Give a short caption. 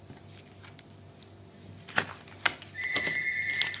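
Spiral-bound comic books being handled on a table: scattered clicks and knocks.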